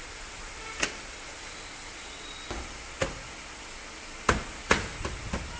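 Hand knocks and thumps on a Hyundai i20's plastic door trim panel as it is pressed home onto the door: about seven separate knocks, closer together and louder in the second half.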